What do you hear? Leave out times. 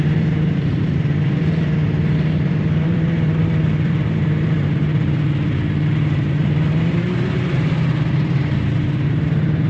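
Snowmobile engine running steadily under way, its pitch wavering only slightly as it carries riders along a snowy trail.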